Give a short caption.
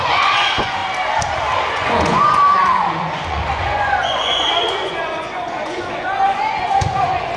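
Volleyball rally in a gymnasium: the ball being struck and bouncing on the hardwood court, among players calling out and spectators talking and shouting, all echoing in the hall.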